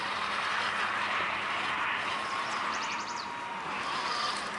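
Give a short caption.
Tamiya Toyota Tundra RC truck's electric motor and gearbox whining as it crawls over dirt and rocks.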